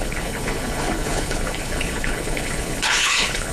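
A metal ladle stirring and scooping tteokbokki simmering in a pan on a portable gas burner, with light clinks of the ladle against the pan over the low bubbling. Near the end there is a brief louder scrape.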